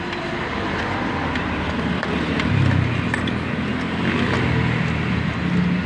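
Street traffic, with a motor vehicle's engine running and growing louder about two and a half seconds in. A single sharp click near the end.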